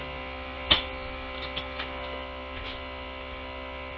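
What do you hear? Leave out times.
Milking machine running with a steady motor hum while its teat cups milk a Nigerian Dwarf goat. A few sharp knocks stand out over it.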